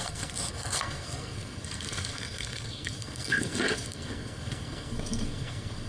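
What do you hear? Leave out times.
Large kitchen knife cutting the rind off a whole pineapple on a wooden chopping board, in scattered sharp knocks and slicing sounds.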